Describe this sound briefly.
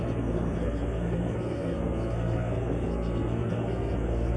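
Steady low hum under an even hiss, like a running fan or appliance in a small room.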